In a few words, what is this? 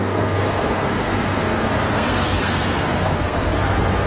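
diesel train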